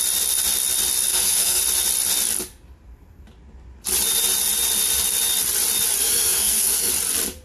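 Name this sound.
power ratchet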